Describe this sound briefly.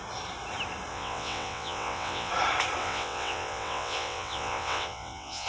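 Birds chirping.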